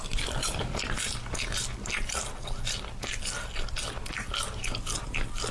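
A person biting and chewing a strip of latiao, a spicy Chinese wheat-gluten snack, close to a clip-on microphone: an irregular run of short, sharp mouth clicks and chewing noises.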